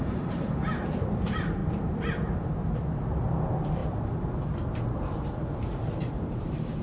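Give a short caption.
Hand tools clinking and knocking as they are handled, over a steady low rumble.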